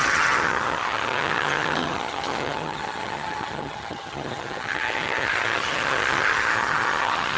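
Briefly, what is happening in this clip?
Go-kart lapping at race speed, heard from a camera mounted on the kart.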